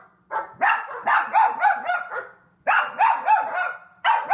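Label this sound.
dog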